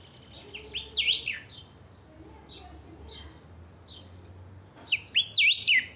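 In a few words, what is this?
saltator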